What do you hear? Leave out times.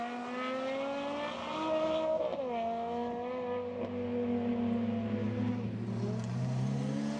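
Supercar engines, a Ferrari and Porsche 911s among them, accelerating hard one after another. The pitch climbs through each gear and drops back sharply at every upshift.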